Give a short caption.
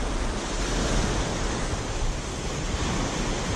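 Small ocean waves breaking and washing up onto a sandy beach, with wind buffeting the microphone as a low rumble.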